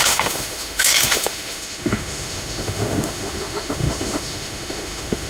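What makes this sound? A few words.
hoe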